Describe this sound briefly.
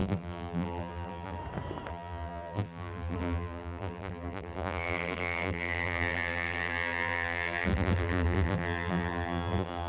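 Aerial fireworks display: repeated sharp bangs of bursting shells and crackling, with long whistling tones over them.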